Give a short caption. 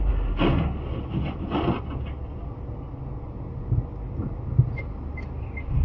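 Road and engine noise from a car on a city street.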